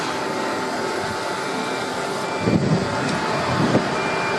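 Steady outdoor rail noise of a VR Sr1 electric locomotive approaching with a freight train, with a faint steady hum and a few low thumps about three and four seconds in.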